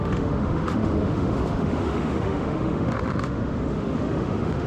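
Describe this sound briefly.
Steady rush of surf breaking on a sandy beach, with wind on the microphone. A few sharp plastic clicks and a brief rattle from a plastic lure box being handled and opened.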